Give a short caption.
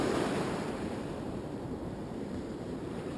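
Ocean surf washing up the beach, with wind buffeting the microphone.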